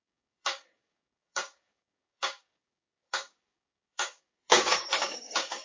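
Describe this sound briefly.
A steady, regular ticking.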